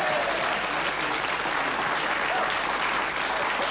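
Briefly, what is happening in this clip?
Studio audience applauding, a long, even round of clapping.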